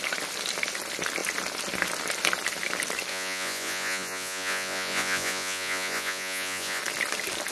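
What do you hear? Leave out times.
Chicken thigh pieces coated in flour and cornstarch frying in hot coconut oil in a skillet: a steady sizzle with many scattered crackles and pops.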